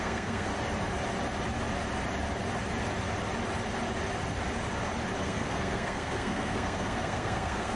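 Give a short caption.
Steady loud running noise of bakery equipment: a constant hiss over a low hum, unchanging.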